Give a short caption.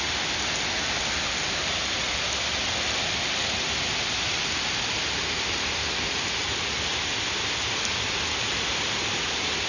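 Heavy rain falling steadily on pavement, grass and trees: a dense, even hiss.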